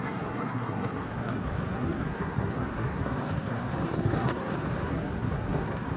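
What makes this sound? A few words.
rain and wind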